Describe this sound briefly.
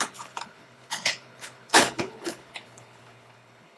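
Creality Ender 3 V2 Neo 3D printer running its 16-point automatic bed leveling: stepper motors make short whirring moves and the CR Touch probe clicks as it taps the bed.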